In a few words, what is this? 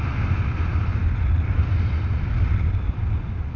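wind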